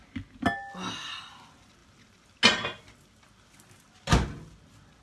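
Heavy cookware being handled: a small ringing clink about half a second in, then two solid thunks about a second and a half apart.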